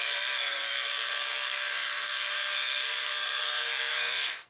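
Cordless electric split end trimmer running with a steady motor whine. Its pitch sags briefly about half a second in, and it is switched off abruptly near the end.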